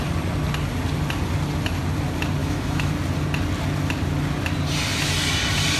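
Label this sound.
water pouring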